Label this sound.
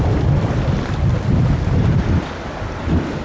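wind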